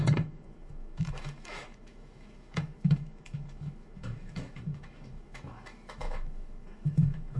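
Light clicks and knocks of small hard tools being handled on a workbench, a handful of separate taps, loudest near the start and again near the end.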